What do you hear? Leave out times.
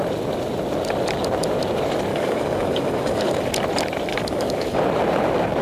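Mountain bike ridden fast down a rough, stony and muddy lane: a steady loud rumble of tyres on the loose surface with the bike rattling.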